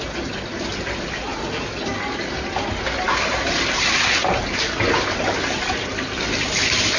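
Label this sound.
poured water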